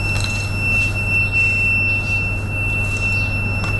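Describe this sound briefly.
Piezo buzzer of a battery-powered tripwire room alarm sounding one steady high-pitched tone.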